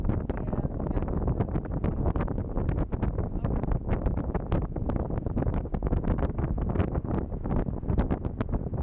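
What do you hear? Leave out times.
Wind buffeting the microphone at the side window of a moving car, a loud, steady rush with constant flutter over the car's road noise.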